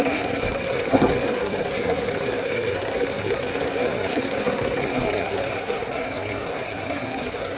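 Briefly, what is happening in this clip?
Prinz Magnon Super 8 film projector running, its motor and film-transport mechanism making a steady mechanical clatter with a few sharp clicks.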